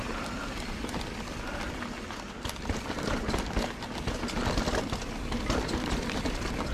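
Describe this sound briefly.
Giant Trance 3 full-suspension mountain bike riding down a dirt singletrack: steady wind rumble on the action-camera microphone and tyre noise, with frequent short clacks and rattles from the bike over bumps and roots.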